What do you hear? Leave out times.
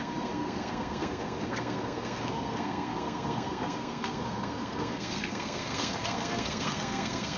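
Water running from a hose into a large pot packed with pig heads: a steady rushing, with a faint steady tone underneath and a few small knocks.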